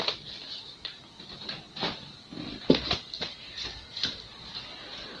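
Handling noise from a phone held close to its microphone: irregular soft taps, clicks and rustles of fingers and hand on the device.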